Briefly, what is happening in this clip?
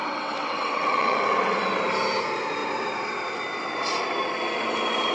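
Model Class 41 diesel-hydraulic locomotive's DCC sound decoder playing a diesel engine working under power through the model's small speaker, with a thin whine slowly falling in pitch and a few faint clicks.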